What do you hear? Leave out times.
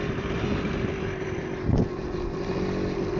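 A motorcycle riding along with a steady engine drone under heavy wind buffeting on the microphone, and young riders' voices shouting and whooping on and off. There is a single sharp knock late on.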